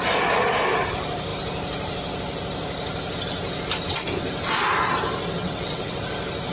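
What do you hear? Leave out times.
Steady machinery hum, with scattered clicks, knocks and rubbing as hose and cable connectors are pushed onto and fitted to the rear sockets of a plasma cutting power source.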